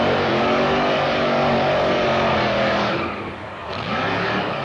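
Car engine held at high revs during a burnout, with the rear tyres spinning and squealing in the smoke. About three and a half seconds in, the revs and level drop briefly, then climb back up.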